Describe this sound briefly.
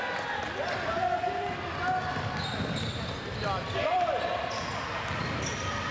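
Gymnasium basketball game sounds: a crowd of spectators talking and shouting, sneakers squeaking on the hardwood floor, and a basketball bouncing, echoing in the hall.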